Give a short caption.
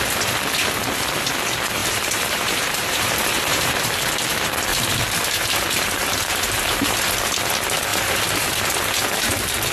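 Steady rain falling on grass, leaves and paving, a constant hiss dotted with fine droplet ticks.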